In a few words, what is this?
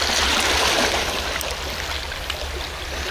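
waves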